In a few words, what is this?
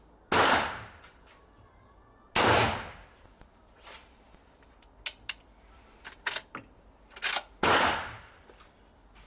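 rifle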